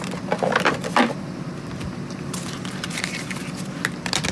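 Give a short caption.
A deck of oracle cards being shuffled by hand.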